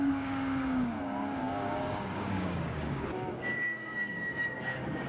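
BMW E36 Compact's engine revving and falling in pitch as the car slides through a wet corner, cutting off abruptly about three seconds in. A steady high whistling tone follows, over faint background engine noise.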